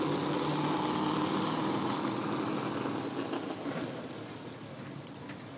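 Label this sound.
race car engines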